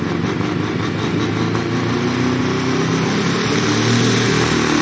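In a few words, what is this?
tractor engine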